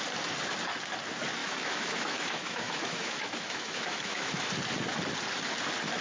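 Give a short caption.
Hailstorm: a dense, steady hiss of falling hail and rain, studded with many sharp ticks of hailstones striking the ground.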